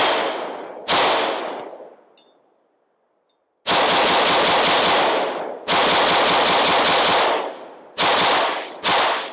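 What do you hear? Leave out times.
Aero Precision M4E1 AR-15 rifle, 16-inch .223 Wylde barrel with a Strike Industries King Comp compensator, firing.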